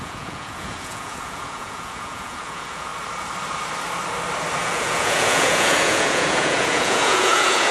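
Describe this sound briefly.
Freight train of tank wagons behind an electric locomotive approaching and passing close by.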